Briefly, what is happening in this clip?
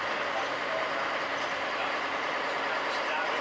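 Inside a moving single-decker bus.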